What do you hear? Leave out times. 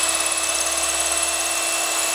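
Electric drill running steadily at speed, boring a pilot hole up through the wooden double top plates into a floor joist.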